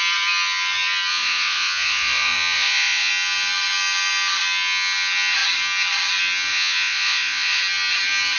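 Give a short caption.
Cordless electric hair clippers running with a steady buzz as they are passed through a man's hair.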